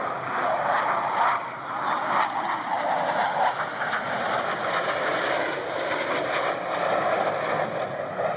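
Loud, steady jet engine noise from two Blue Angels F/A-18 Hornets flying past low.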